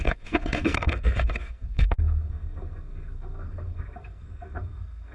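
Rapid scraping, knocking and rubbing close to the action camera for about two seconds, like handling or bodies brushing against its housing. After that comes a steady low rumble with faint ticks.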